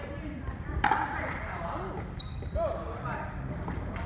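A single sharp pock of a plastic pickleball about a second in, ringing briefly in the hall, followed by a couple of short squeaks of court shoes on the hardwood floor.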